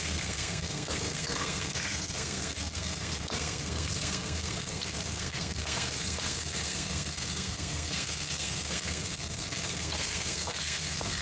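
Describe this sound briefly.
Pieces of meat frying in oil in a stainless steel wok with a steady sizzle. A metal spatula scrapes and clinks against the pan now and then as the meat is stirred.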